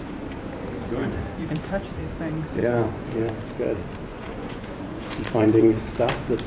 W 14th Ave Pkwy, Denver, CO - Mesoamerican Section Of DAM
This is a recording of a teacher speaking to a student regarding a project in the Denver Art Museum Mesoamerican / Precolumbian section.
Denver, CO, USA, 2 February 2013